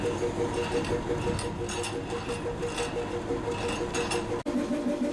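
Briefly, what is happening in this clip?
Drewry 200 hp diesel locomotive (built 1953) idling at a standstill, a steady throbbing engine note.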